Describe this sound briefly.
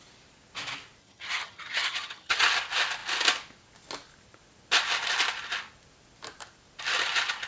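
Knockoff LEGO-style plastic building bricks being handled and pressed together: irregular clicks and clatter in short bursts.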